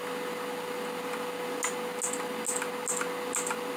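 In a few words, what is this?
mechanical keyboard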